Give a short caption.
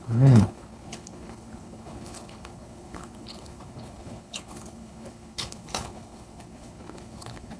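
Close-up eating sounds: biting and chewing crispy fried pork knuckle skin and fried tilapia, with scattered sharp crunches and wet mouth clicks.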